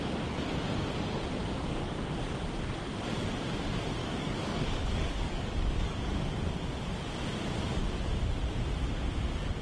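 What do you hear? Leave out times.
Storm surf breaking and crashing against a seawall, a continuous rushing wash of water, with strong wind buffeting the microphone.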